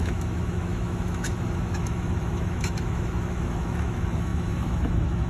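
Steady low background rumble and hum, like running machinery, with a few faint clicks and taps from handling close to the phone.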